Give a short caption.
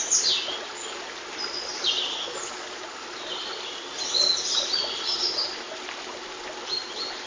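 Small birds singing and calling again and again, with short high chirps and trills, over the steady faint hiss of a river flowing.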